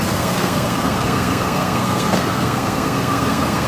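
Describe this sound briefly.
Fire engine engine running steadily, with faint voices.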